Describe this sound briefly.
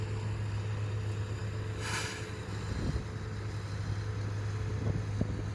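Diesel tipper truck's engine running steadily while its hydraulic hoist raises the loaded body to dump soil.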